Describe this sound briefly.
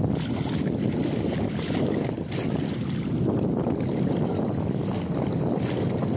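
Wind buffeting a phone's microphone: a loud, steady rushing noise that swells and eases.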